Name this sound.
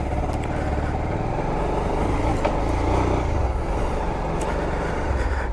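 motorcycle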